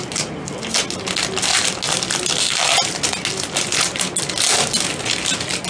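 Plastic wrapping on sealed trading-card packaging being crinkled and torn open: a run of sharp crackles and rustles, with longer tearing rasps about two and a half seconds in and again about four and a half seconds in.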